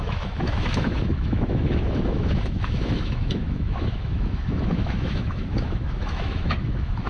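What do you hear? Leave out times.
Steady low wind rumble buffeting the microphone on open sea, with waves washing around a small boat.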